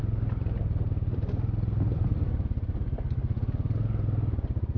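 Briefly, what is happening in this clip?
ATV engine running steadily under way, a constant low drone with no pauses, while the machine is ridden over a rough, rocky trail.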